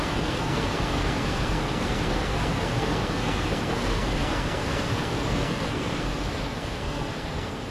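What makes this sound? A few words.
waterfall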